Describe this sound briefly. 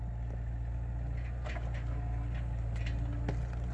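Mini excavator's diesel engine running steadily under load while its bucket digs at an acacia tree stump, with repeated cracks and knocks of roots and soil being broken and scraped.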